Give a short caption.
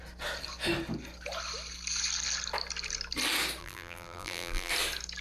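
Swimming-pool water noise.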